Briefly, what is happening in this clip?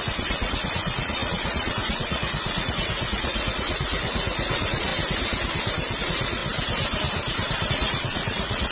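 Petrol-engined weed brush machine running steadily, its spinning brush scraping along concrete paving stones to clear weeds from the joints. The engine drone sits under a constant loud hiss from the brush on the stone.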